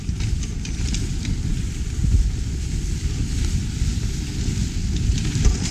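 Dog sled travelling over a packed snow trail: a steady low rumble of the runners on the snow mixed with wind on the microphone, with scattered short crackles of snow, the sharpest near the end.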